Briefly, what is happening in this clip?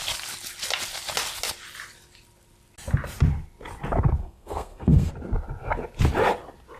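Close-up handling sounds of a sneaker being cleaned.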